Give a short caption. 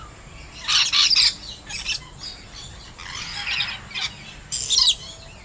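A parrot calling in a long run of short, high squawks and chirps, irregularly spaced, some sliding quickly in pitch, with a few louder harsh squawks among them.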